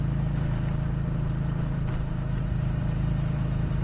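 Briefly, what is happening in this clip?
Motorcycle running at a steady cruise: a constant low engine hum with road noise, no changes in pace.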